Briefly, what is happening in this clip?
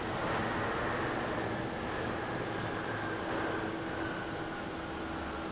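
A Boeing 777's twin jet engines in reverse thrust on the landing rollout.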